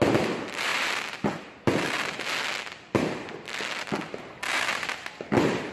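Consumer aerial fireworks cake firing shot after shot, a sharp report about every second or so, each followed by about a second of hissing as the stars burn out.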